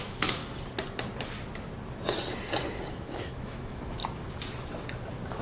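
Irregular light clicks and taps, about a dozen scattered unevenly, over quiet room tone.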